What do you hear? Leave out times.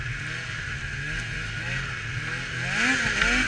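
Polaris SKS 700 snowmobile's two-stroke engine revving as it is ridden.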